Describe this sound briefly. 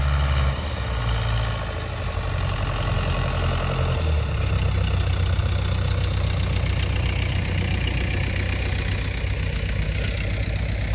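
Fiat 640 tractors' four-cylinder diesel engines running steadily under load while pulling disc harrows through tilled soil.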